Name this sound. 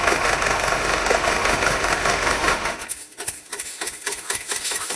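tractor engine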